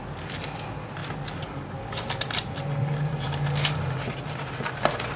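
Diamond-painting canvas and its plastic cover film crinkling and crackling as it is rolled up by hand, in scattered bursts, with a sharp tap about five seconds in.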